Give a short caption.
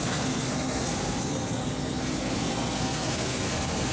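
Soybean processing machinery running steadily.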